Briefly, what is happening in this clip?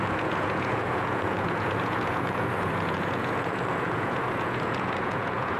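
Model train running past on layout track: a steady whirring rumble of locomotive motors and rolling wheels, with a rapid patter of small clicks from wheels over rail joints.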